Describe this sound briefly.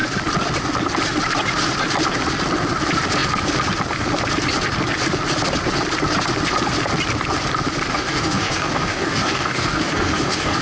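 Water rushing along a sailboat's hull and wind on the microphone, sped up eightfold into a loud, steady, dense rush.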